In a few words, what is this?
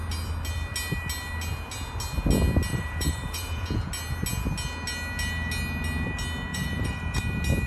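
wind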